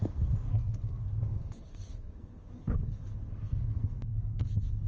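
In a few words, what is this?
wind noise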